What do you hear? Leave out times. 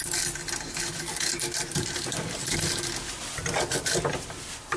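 Scattered clicks and knocks of a drive belt being changed over by hand on a belt-driven mini lathe.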